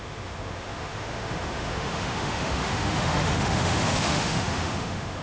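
Underwater water noise picked up by a diving camera: a low rumble with a rushing hiss that swells, is loudest about three and a half seconds in, then fades.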